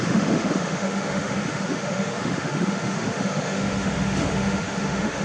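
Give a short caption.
Kobelco SK200 excavator's diesel engine idling with a steady low hum, the arm not working.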